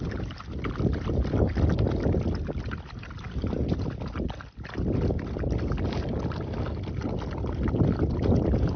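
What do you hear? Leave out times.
Several dogs lapping and slurping liquid from a plastic tub, a continuous wet splashing.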